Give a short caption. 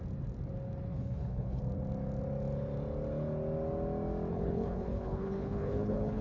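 2017 Ford Mustang's engine heard from inside the car at track pace.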